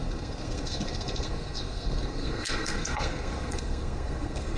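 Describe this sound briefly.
A pen scratching faintly on paper as a bill is signed.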